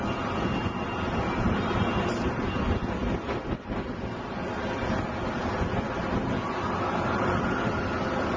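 Steady rumbling wind noise buffeting a camcorder's built-in microphone, dense and strongest in the low range, dipping briefly near the middle.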